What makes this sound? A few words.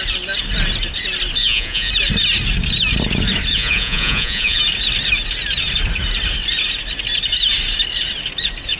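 tern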